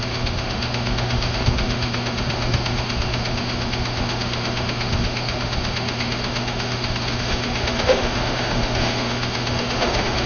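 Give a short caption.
Band saw running with its blade cutting through a steel carriage bolt.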